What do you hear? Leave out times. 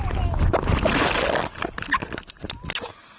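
Someone slides down a wet plastic slip 'n slide right up to the camera.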